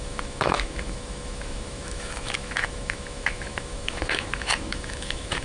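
Small cardboard box being prised open by fingers and nails: faint scattered clicks and scratches of stiff card, with two sharper clicks, one about a second in and one after about four seconds.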